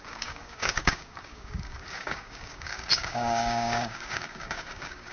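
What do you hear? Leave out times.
Bubble wrap and taped plastic wrapping crinkling, crackling and tearing in irregular rustles and sharp snaps as it is pulled off a fishing rod.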